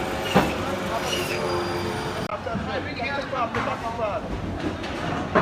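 Butcher's meat band saw running with a steady hum and a couple of knocks. About two seconds in there is a sudden cut to the chatter and bustle of a busy market crowd, with a few knocks.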